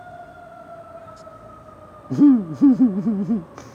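A distant siren holds one long tone that slowly falls in pitch. Midway a man laughs briefly, a short run of 'ha' sounds that is the loudest thing heard.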